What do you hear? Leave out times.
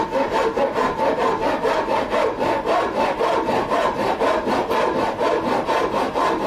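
Japanese pull saw cutting through the tip of a yew bow in quick, even strokes.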